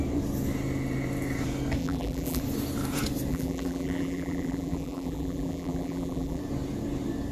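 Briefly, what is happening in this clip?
Steady low hum.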